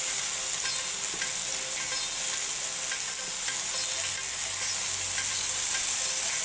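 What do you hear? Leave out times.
Seekh kebabs sizzling in butter on a hot electric grill plate, a steady hiss, with light clicks and scrapes of a spatula as the kebabs are turned over.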